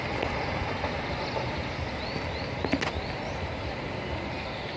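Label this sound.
train horn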